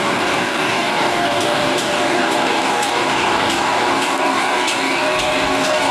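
A small engine or motor running at a steady speed, with a light tick about twice a second from about one and a half seconds in.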